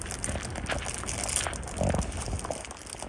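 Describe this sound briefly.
Several rabbits chewing food from bowls: a rapid, continuous patter of small crunches.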